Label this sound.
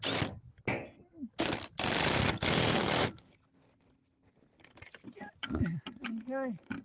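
hammer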